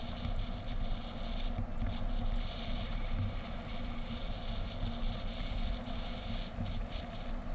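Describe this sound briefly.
A vehicle running steadily: continuous low noise with a faint steady hum and a hiss that swells and fades now and then.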